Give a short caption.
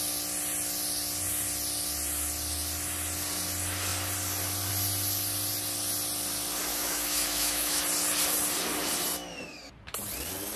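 Parkside PHD 170 D2 electric pressure washer running, its motor and pump humming steadily under the hiss of the high-pressure water jet striking concrete.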